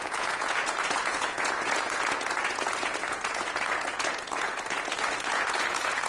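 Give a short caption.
Crowd applauding steadily, a dense even clapping of many hands.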